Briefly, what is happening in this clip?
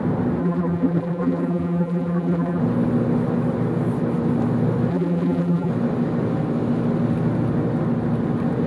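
Steady road noise from a car driving at constant speed: low engine hum and tyre rumble that stay even throughout.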